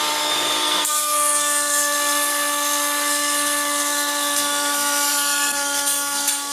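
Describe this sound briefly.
Router in a router table running at full speed with a straight cutter bit, a steady whine.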